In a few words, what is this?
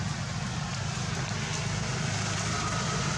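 background noise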